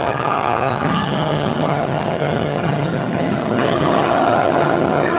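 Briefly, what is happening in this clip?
Indistinct shouts and calls from players, with the futsal ball being kicked and bouncing on the wooden floor, echoing in a large sports hall.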